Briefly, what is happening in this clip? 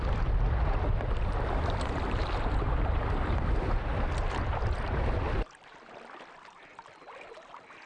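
Wind buffeting the microphone over river water rushing past an inflatable boat.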